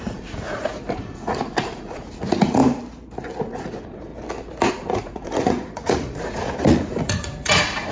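Scissors snipping through string tied around a cardboard box, with hands handling the box between cuts: a series of sharp snips and clicks, the loudest about three seconds in.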